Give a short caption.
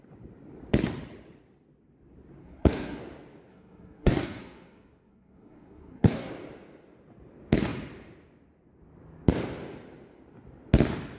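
Mad Ox 'Shock Treatment' firework cake firing shot after shot.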